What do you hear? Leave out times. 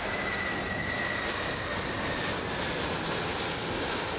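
Boeing 747 VC-25A on landing approach: its four General Electric CF6 turbofans give a steady low rumble with a high whine that falls slowly in pitch.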